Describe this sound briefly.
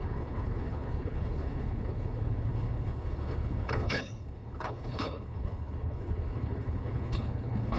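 Truck engine idling steadily, with a series of sharp metal clanks and knocks as steel wheel-lift fork adapters are handled in their rack.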